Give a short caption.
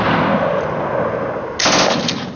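MG42 belt-fed machine gun in 7.92 mm Mauser firing about eleven short bursts, each trailing off in an echo.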